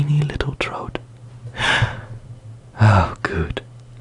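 A man's low voice close to the microphone, whispering and murmuring in short bits with a breath between them, over a faint steady low hum.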